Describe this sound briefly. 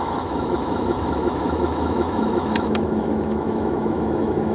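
Heng Long 1/16 radio-control KV-1E tank running.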